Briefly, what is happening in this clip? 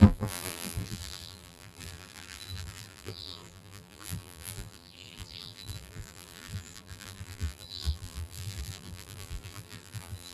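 Light handling knocks and a sharp click around the chainsaw.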